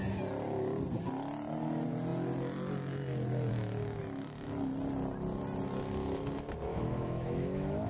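Off-road 4x4 jeep engine revving hard under load while ploughing through deep mud, its pitch climbing and dropping several times as the driver works the throttle.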